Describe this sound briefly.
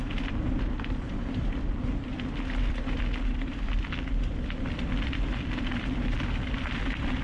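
Steady rumbling and rushing noise of a mountain bike being ridden, with tyre hum and wind on the microphone, and many small rattles and clicks from the bike.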